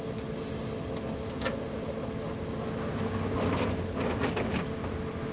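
Rusty steel cellar bulkhead door being heaved open: a short stretch of metal scraping and knocking about three to four and a half seconds in, with a few light clicks before it, over a steady faint hum.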